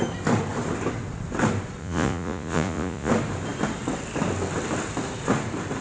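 Marching drum band playing a steady beat, a little under two strikes a second, over a low rumble of street noise.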